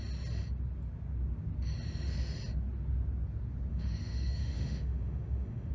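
Sleeping golden retriever breathing, with a high whistle through the nose on each breath, four times about two seconds apart, over a steady low rumble.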